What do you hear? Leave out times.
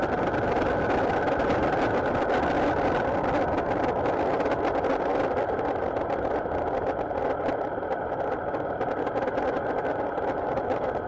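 Motorcycle being ridden, its engine and the road noise running steadily.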